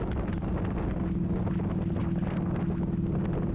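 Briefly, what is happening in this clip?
Harley-Davidson V-Rod's liquid-cooled V-twin engine running steadily at road speed, with wind rushing over the microphone.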